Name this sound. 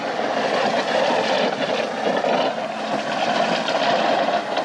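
dump truck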